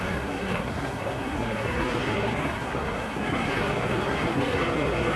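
Steady rush of airflow buffeting the camera's microphone in tandem paraglider flight.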